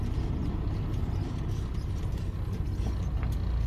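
Tractor-trailer's diesel engine running, heard from inside the cab: a steady low rumble.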